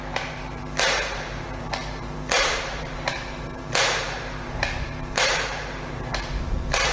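Little Gunner 6697A soft-dart toy revolver being cocked and dry-fired over and over: a sharp plastic snap about every second and a half, five times, with a lighter click between each. The spring mechanism goes off but the dart does not launch, which the owner puts down to the air not reaching the dart because the fit is too tight.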